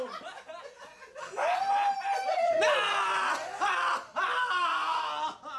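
A young man screaming in anguish in long, drawn-out wails, while onlookers laugh and snicker at him.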